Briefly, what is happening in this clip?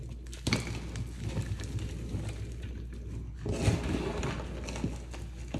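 Hands crushing and crumbling freshly pasted, reformed soft powder blocks, which break with crisp crunches and gritty crackling.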